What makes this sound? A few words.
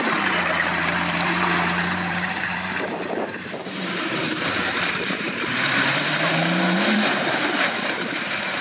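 car engine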